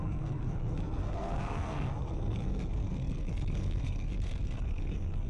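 A vehicle on the move: steady engine and road noise, with a brief swell of hiss about a second in.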